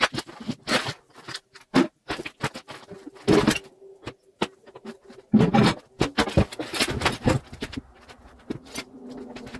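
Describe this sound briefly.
Irregular scraping, rustling and knocking of hand clean-out work on debris.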